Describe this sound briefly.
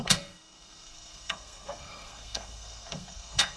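High-lift jack being pumped, its pawls ratcheting up the steel bar in a run of sharp clicks.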